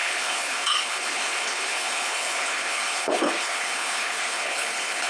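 A metal spoon clinks once against a ceramic bowl about half a second in, with a short ringing tone, then two quick dull knocks a little past halfway, over a steady background hiss.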